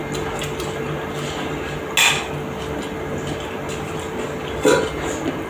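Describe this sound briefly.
Fingers scooping and mixing rice on stainless steel plates, with three sharp clinks against the metal.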